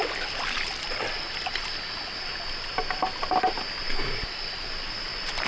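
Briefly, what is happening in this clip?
Rainforest ambience.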